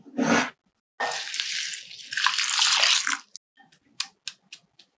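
Warm milk poured from a jug onto quick oats in a bowl: a splashing pour of about two seconds, after one short thud near the start. Then a wooden spoon clicks lightly against the bowl as the oats are stirred, about four clicks a second.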